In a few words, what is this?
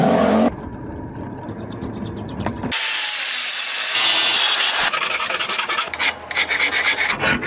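metalworking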